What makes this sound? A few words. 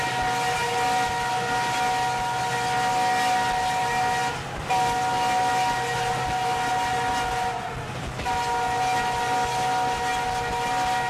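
train horn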